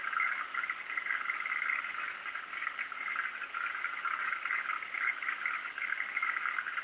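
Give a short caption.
Aquarium water bubbling steadily, a faint continuous crackling fizz with no break.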